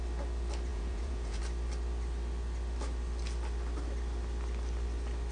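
Scattered small clicks and taps as a squirrel takes a peanut from fingers on a wooden table and handles it, over a steady low hum that is the loudest sound.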